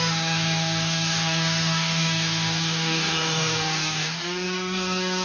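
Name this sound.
CNC spindle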